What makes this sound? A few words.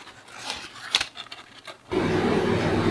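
aluminium foil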